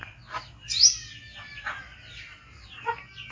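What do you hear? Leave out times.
Birds chirping, with thin whistled calls gliding in pitch throughout, and scattered light clicks.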